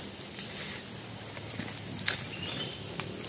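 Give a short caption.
Rainforest insect chorus holding a steady high drone.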